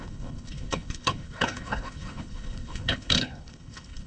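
Sausages and black pudding sizzling in a Ridgemonkey pan on a gas camping stove. Over it come a few sharp clicks and scrapes as a knife cuts a bread roll on a plate, loudest about three seconds in.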